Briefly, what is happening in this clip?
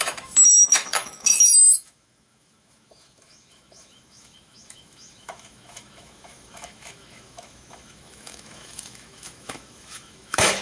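Bursts of small metallic clicks and clinks from tools and drive-chain hardware being handled at a motorcycle's rear axle and chain adjuster.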